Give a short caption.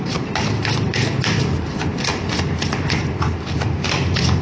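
Tarot and oracle cards being handled on a table.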